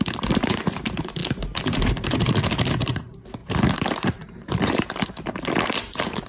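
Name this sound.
plastic bag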